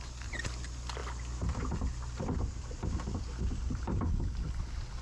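Kayak being paddled: irregular splashes and knocks of the paddle against the water and the plastic boat, over a low steady rumble.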